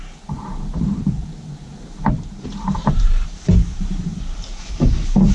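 Pine boards being handled and set down on a wooden floor during glue-up of a drawer box: a few sharp wooden knocks, the loudest about three and a half seconds in, with low rubbing and shuffling between.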